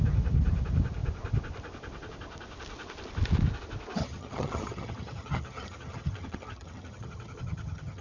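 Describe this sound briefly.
A dog panting.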